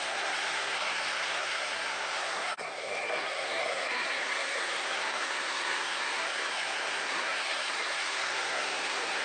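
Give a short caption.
Passenger train passing close by: a loud, steady rush of wheels on rail.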